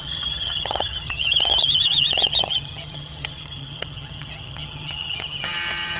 United States Minor Outlying Islands - Laysan albatross dancing ...
Laysan albatross dancing ... Sand Island ... Midway Atoll ... calls and bill clapperings ... white terns ... black noddy ... canaries ... open Sony ECM 959 one point stereo mic to Sony Minidisk ... warm ... sunny ... blustery morning ...
27 December 1997, 11:30